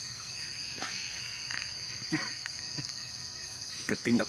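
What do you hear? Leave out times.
Steady high-pitched drone of insects, a cricket or cicada chorus, throughout.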